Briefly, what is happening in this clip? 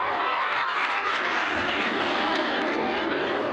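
Jet engine noise from a Red Arrows BAE Hawk T1, its Rolls-Royce Turbomeca Adour turbofan making a continuous roar overhead as the jet displays.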